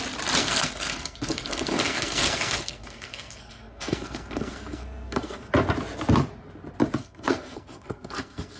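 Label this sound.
packaging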